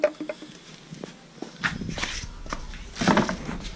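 A few light clicks and knocks as a plastic corner light is handled and set down on concrete, then footsteps and shuffling on concrete.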